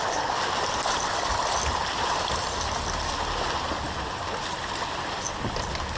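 Water lapping and gurgling against the hull of a bass boat, with a steady low rumble underneath.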